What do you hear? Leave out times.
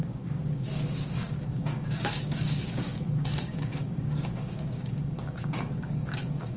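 Five-week-old Border Collie puppy chewing and nosing a hard plastic bottle: scattered clicks and crunches of small teeth and plastic.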